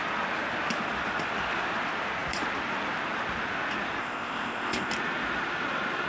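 Badminton rackets striking a shuttlecock during a doubles rally: a few sharp hits, the loudest about two and a half seconds in, over steady arena crowd noise.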